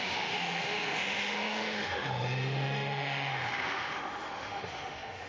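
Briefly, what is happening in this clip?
A V8 car doing a burnout: the engine revs up and down at high revs over the screech of spinning tyres.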